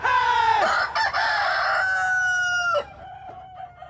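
A rooster crowing once: a loud cock-a-doodle-doo of about three seconds, ending in a long drawn-out note that cuts off.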